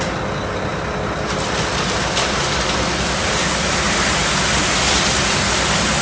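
Concrete mixer truck running while wet concrete pours down its chute with a steady gravelly rush over the engine's low rumble; the rush grows louder about one and a half seconds in.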